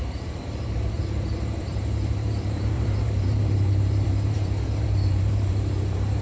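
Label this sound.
jet aircraft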